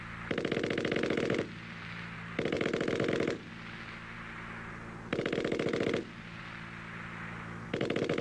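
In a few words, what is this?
machine gun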